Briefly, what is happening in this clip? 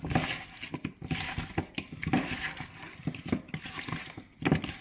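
Raw chicken wings squished and tossed by hand in lime juice and seasoning in a plastic bowl: wet squelching and slapping in an irregular run.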